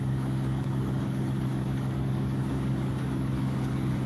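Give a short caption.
New Holland 8060 combine harvester running under load while harvesting rice, its engine and threshing machinery giving a steady low hum.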